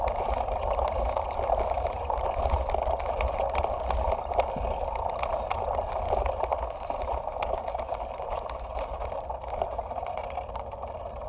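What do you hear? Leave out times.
Bicycle riding on a paved road.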